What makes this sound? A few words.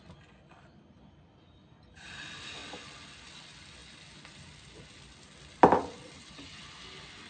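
frying batter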